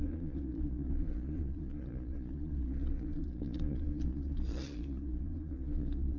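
Steady low rumble of wind and rolling noise from a mountain bike being ridden, with a constant hum and a few faint clicks; a short hiss about four and a half seconds in.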